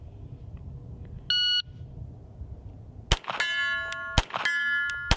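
A shot timer beeps once, then a CZ P07 9mm pistol fires three shots at a steady pace, about a second apart. Each shot is followed by the long ring of a steel target being hit at 50 yards.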